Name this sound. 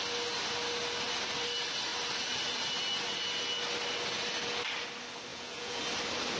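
wood planer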